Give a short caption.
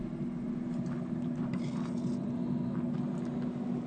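Pellet smoker's fan motor humming steadily with its lid open, with a few light clicks and scrapes from a plastic spatula on the metal grill grate as the fillets are lifted off.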